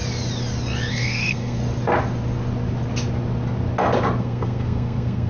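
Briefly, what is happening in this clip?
A flexible-shaft rotary tool whines at high speed while polishing a steel grenade body, its pitch sagging and rising as it is pressed on and eased off.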